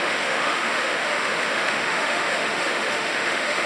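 A crowd of people clapping their hands together, a steady, even clatter of many hands.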